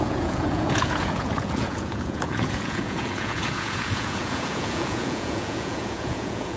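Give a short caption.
Range Rover driving through a shallow river ford: a steady rush and splash of water thrown up by its tyres and body.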